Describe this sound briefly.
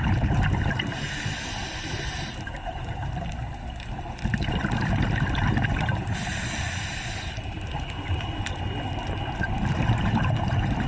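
Scuba diver breathing through a regulator underwater.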